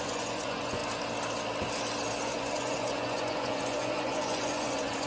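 Miniature model wheat thresher running: its belt-driven mechanism makes a steady mechanical whir with a constant hum.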